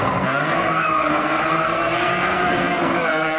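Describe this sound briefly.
A rear-wheel-drive BMW drifting in circles: its engine is held high in the revs, the pitch swinging up and down over and over, with the tyres squealing as they spin and slide.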